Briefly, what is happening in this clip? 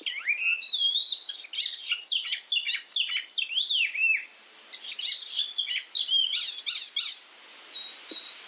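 Icterine warbler singing: long runs of fast, varied chattering notes.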